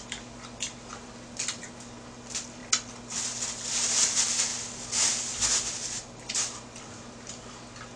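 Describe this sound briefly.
Close-up eating sounds of a mouthful of raw mullet sashimi in a lettuce wrap: wet chewing with scattered sharp mouth clicks.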